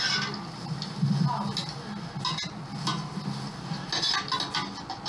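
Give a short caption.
Metal kitchen utensils clinking and scraping against a cooking pot and serving plates as food is lifted out and dished up: a run of irregular sharp clinks.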